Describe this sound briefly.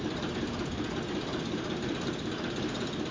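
ALCO S4 and S7 switcher locomotives' six-cylinder turbocharged diesel engines idling, a steady, unchanging low drone.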